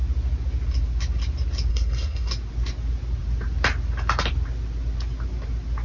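A cat eating quietly from a food bowl: faint, scattered small clicks of chewing and the bowl, with a few sharper clicks about three and a half seconds in, over a low steady hum.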